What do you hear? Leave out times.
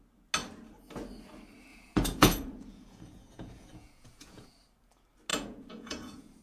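Heavy steel C-clamps and steel backing pieces clanking and knocking as they are handled and set onto hardwood bead-forming blocks over the edge of an aluminium fuel tank. It comes as a string of separate knocks and clanks.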